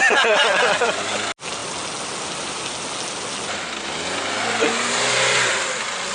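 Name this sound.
car engine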